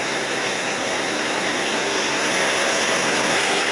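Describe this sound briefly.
Ocean surf: waves breaking and washing in.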